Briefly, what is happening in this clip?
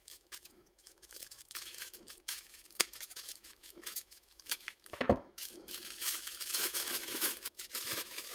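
Folded tissue paper being worked by hand.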